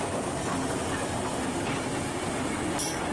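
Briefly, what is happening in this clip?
LNER B12 4-6-0 steam locomotive 8572 approaching and passing on the adjacent track.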